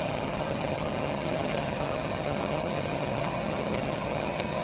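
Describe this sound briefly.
Steady hum and hiss of an SMRT C151 metro train standing at a station platform with its doors open, its onboard equipment running.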